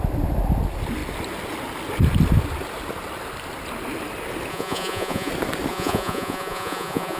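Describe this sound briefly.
Shallow river water rippling and lapping close to the microphone at the water's surface.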